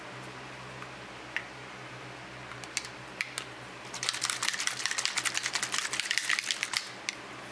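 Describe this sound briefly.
A steady mechanical hum.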